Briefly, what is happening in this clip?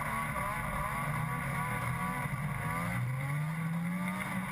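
Snowmobile engine running hard under throttle, heard close up from the sled's hood.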